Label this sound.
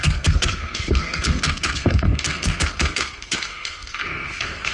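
paintball marker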